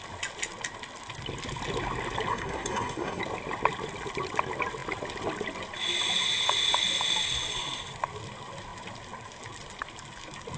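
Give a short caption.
Scuba diver breathing through a regulator underwater.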